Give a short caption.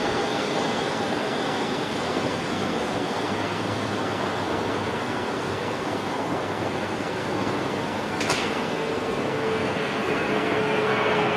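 Three Pratt & Whitney PW4460 turbofans of a McDonnell Douglas MD-11F freighter running at takeoff power: a steady, loud rush with a high whine that slowly falls in pitch.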